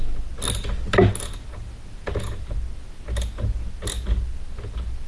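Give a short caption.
Hand ratchet clicking in short runs and metal parts clinking as the nut holding the steering damper bracket is tightened.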